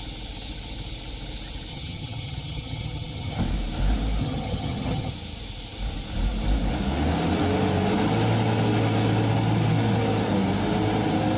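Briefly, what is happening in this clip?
Mitsubishi Fuso light dump truck's diesel engine running while the truck is stuck in deep mud.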